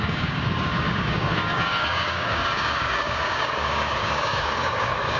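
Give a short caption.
Boeing 737-800's CFM56 turbofan engines at takeoff thrust during the takeoff roll: a loud, steady jet roar with a whine on top that drops in pitch as the aircraft passes close by.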